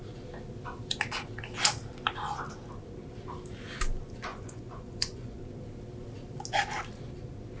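Wooden spoon dishing thick rice porridge into a ceramic bowl: scattered light taps and clicks of the spoon against the bowl with soft wet sounds of the porridge, over a steady low hum.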